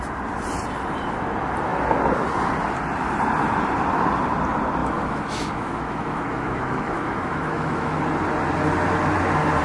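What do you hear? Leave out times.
Distant fireworks display rumbling continuously as shells burst in quick succession.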